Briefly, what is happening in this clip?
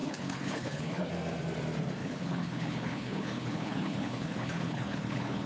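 Kawasaki ZX-14 motorcycle's inline-four engine running through a Brock's CT single full titanium exhaust with carbon tip.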